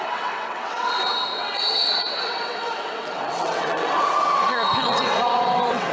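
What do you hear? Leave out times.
Quad roller skates on a hall floor during a jam: many short squeaks from wheels and stops sliding on the floor.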